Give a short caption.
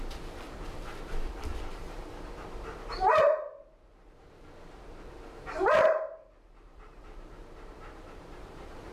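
German Shepherd dog barking in short single barks, about six in all.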